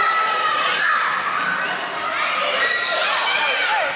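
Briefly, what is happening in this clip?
Spectators and players in a reverberant gym shouting and calling out over a youth basketball game, with a basketball bouncing on the hardwood floor.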